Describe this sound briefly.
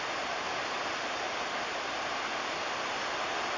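Shallow rocky river rushing over stones and rapids: a steady, unbroken rush of water.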